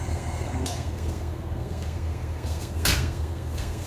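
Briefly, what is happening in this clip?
Topps Chrome trading cards being flipped through by gloved hands: soft slides of card stock with a few sharp clicks as cards snap against the stack, over a low steady hum.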